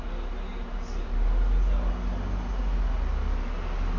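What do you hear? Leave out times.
Steady road-traffic rumble.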